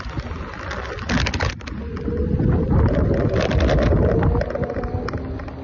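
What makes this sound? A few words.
electric scooter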